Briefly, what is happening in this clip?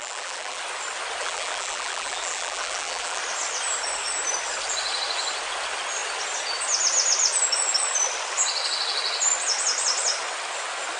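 Steady rushing of running water, like a stream.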